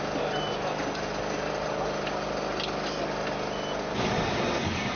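Lisbon electric tram running, heard on board: a steady electric hum over running noise, turning into a louder, rougher rumble of wheels on the rails about four seconds in.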